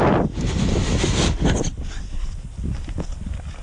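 Wind buffeting the camera microphone: a steady low rumble with two louder rushing gusts, one at the start and another lasting about a second soon after.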